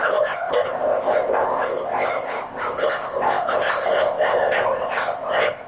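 A group of dogs barking and yelping over one another in a busy, irregular chorus.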